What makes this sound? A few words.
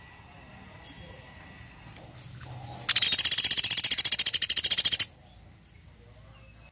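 woodpecker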